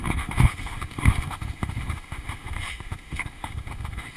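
Mountain bike rattling and knocking as it rolls down a bumpy dirt singletrack, with steady jostling over the ground and two harder knocks in the first second and a half.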